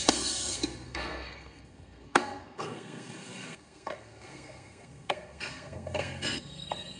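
Wooden parts of a hand-carved model car clicking and knocking as they are handled, with a sharp click about half a second in and another near two and a half seconds in, then lighter knocks and rubbing.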